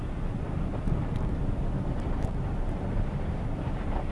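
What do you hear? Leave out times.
In-cabin sound of a Hyundai Tucson JM with the 2.0 petrol engine driving on a rough unpaved road: a steady low rumble of engine and tyres, with a few light knocks and rattles scattered through.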